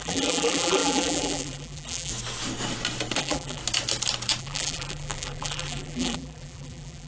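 LEGO wedge plates in a flexible ring clicking and rattling against one another as gloved hands handle and squeeze it, in many quick, irregular clicks. Before the clicks, about a second of rustling handling noise.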